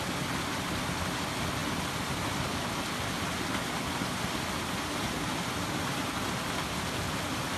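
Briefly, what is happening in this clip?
Small waterfall splashing onto rocks and a shallow stream running over stones.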